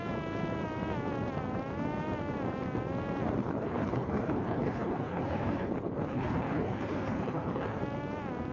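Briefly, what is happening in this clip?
Parrot Disco fixed-wing drone's electric motor and propeller buzzing in flight.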